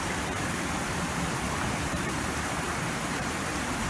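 Shallow canal water flowing, a steady even rush with no breaks.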